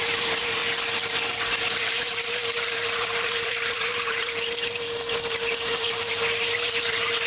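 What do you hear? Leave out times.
DAMA HDC 1640 high-speed CNC drilling machine running, its spindle drilling holes in a metal plate under coolant spray: a steady whine over a high hiss.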